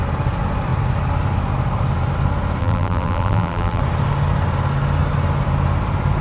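Aprilia RS457 parallel-twin motorcycle engines idling steadily.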